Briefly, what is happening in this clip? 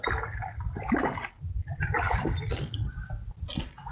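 River water splashing and dripping in irregular small sloshes and plips.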